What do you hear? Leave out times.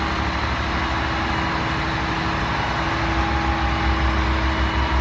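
Street and construction-site engine noise: a steady low engine hum with held tones that drift slightly in pitch, typical of idling diesel vehicles or site machinery.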